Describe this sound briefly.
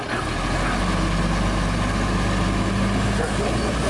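Heil FL front-loader garbage truck's diesel engine held at high revs to drive the hydraulics as the arms dump a container into the hopper.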